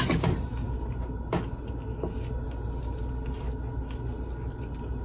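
Hand mixing minced chicken kebab mixture in a plastic bowl: three sharp knocks in quick succession near the start and another about one and a half seconds in, with quiet squishing of the mince.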